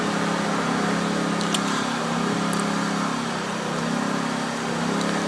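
Steady mechanical hum in the background with a slow waver, and one light click about one and a half seconds in: a torque wrench clicking over as it reaches the set 30 inch-pounds on the carburetor heater element.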